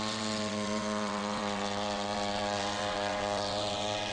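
Spoonbill UAV's propeller engine running steadily at high power during takeoff: a loud, steady-pitched engine note with propeller noise.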